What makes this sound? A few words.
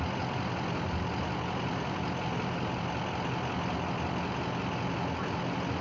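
vehicle engine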